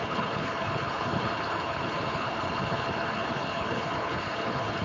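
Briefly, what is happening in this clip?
Sur-Ron electric dirt bike's motor and drivetrain whining as it is ridden on pavement.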